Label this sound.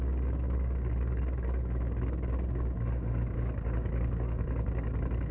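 car exhaust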